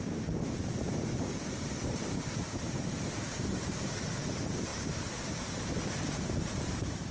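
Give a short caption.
Storm waves breaking and washing onto a lakeshore beach, a loud continuous surging rush, with strong wind buffeting the microphone.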